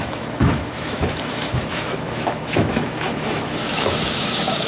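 Kitchen clatter: a sharp knock about half a second in and another near three seconds, with a few light clicks. Then, near the end, a kitchen tap is turned on and water runs into the sink with a steady hiss.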